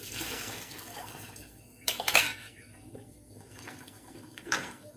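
Dissolved curry powder poured from a bowl into a metal cooking pot of fried spice paste, a soft splashing pour, followed by a quick cluster of clinks of a spoon against the bowl and pot about two seconds in. Near the end a spoon clicks twice against the pot and a plate as it is set down.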